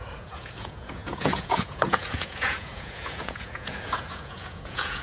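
A dog's paws scuffling and landing in dry leaf litter as it jumps and comes down: irregular rustling and crackling, busiest about one and a half to three seconds in and again near the end.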